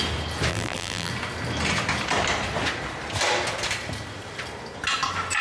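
A flat's door being opened and walked through: sharp clicks and knocks from the lock and handle, with footsteps and a few louder clatters.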